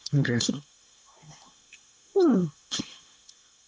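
Speech only: a spoken 'okay', then a falling 'hmm' about halfway through, with a couple of faint clicks near the end.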